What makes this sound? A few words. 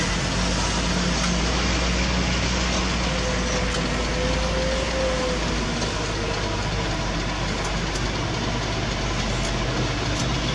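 diesel engine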